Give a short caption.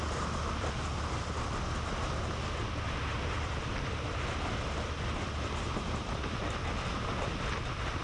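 Honda ST1300 Pan-European touring motorcycle cruising at a steady road speed: an even low engine drone under wind rush and tyre noise on the bike-mounted camera, holding level throughout.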